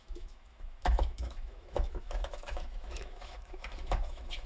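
Irregular light clicks and taps of a charger and its cable being packed back into a rigid cardboard box, with low handling bumps; the sharpest knock comes about a second in.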